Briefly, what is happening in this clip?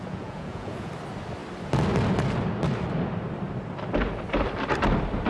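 Aerial firework shells bursting, each burst trailing off in echo.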